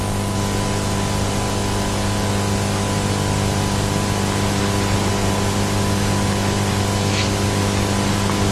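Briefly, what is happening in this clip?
Steady electrical mains hum under a layer of hiss, unchanging throughout, with no other sound.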